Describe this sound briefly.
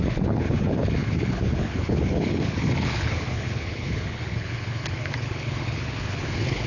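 Motorbike riding along a road.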